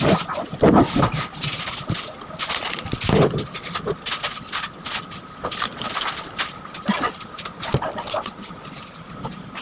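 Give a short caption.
Handling noises from a lightweight tripod with aluminium legs and plastic joints: irregular clicks, clacks and light knocks as its legs are spread and its plastic locks and centre column are worked on a desk.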